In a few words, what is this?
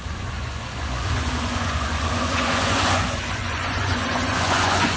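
pickup truck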